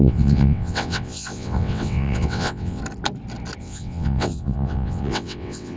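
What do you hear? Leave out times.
A bunch of keys jangling and clicking as a key is worked in the lock of a bus's cab door, a scatter of sharp metallic clicks and rattles.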